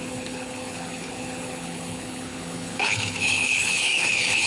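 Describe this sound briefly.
Compressed-air spray gun spraying wood polish: a steady hum of the air compressor.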